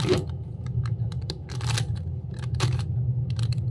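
Plastic clicking and clacking of a stickerless 3x3 speed cube as its layers are turned quickly by hand through an algorithm, an irregular run of many sharp clicks. A low steady hum lies underneath.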